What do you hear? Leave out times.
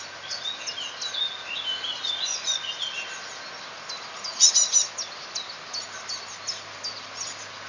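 Great tits calling at a nest box: a string of short, high chirps.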